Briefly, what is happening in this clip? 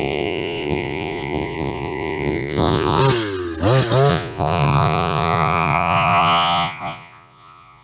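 Modified 30.5cc two-stroke gasoline engine of an HPI Baja RC car.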